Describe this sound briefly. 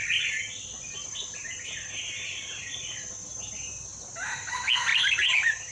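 Red-whiskered bulbul singing: runs of warbled, chattering phrases, broken by a few louder, sharper bursts of calls.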